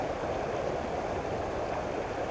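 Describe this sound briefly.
Shallow creek water rushing steadily over a low rock dam and riffle.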